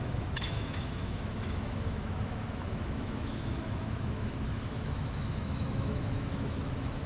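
Steady low background rumble with no speech, and a brief high metallic ring about half a second in.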